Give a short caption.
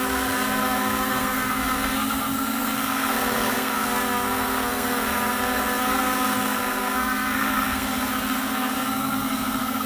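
Hubsan X4 H501S quadcopter's four brushless motors and propellers humming steadily in flight.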